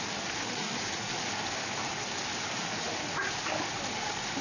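Steady, even hiss of water, like rain falling on surfaces, with one brief sharp sound about three and a half seconds in.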